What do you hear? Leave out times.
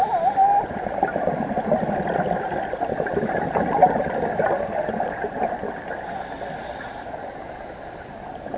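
Underwater ambience picked up by a diving camera.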